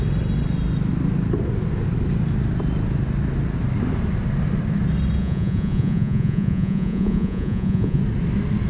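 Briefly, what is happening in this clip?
Motorcycle, scooter and car engines idling and creeping along in heavy, stop-and-go traffic: a steady low rumble.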